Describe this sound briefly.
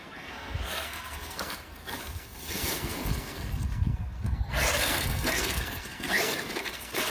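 Electric RC monster truck (Traxxas X-Maxx 8S) driving hard over a dirt track and tumbling on a mound.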